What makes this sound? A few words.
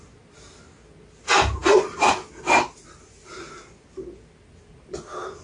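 breathing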